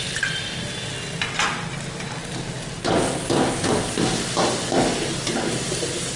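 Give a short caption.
Fried chicken lollipops and capsicum being stir-fried in sauce in a kadai.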